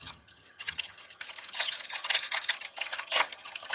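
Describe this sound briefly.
Trading-card pack wrappers crinkling and tearing as hockey card packs are opened and the cards handled.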